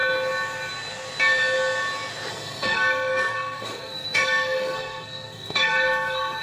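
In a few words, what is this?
locomotive bell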